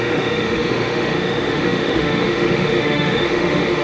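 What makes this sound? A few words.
stand mixer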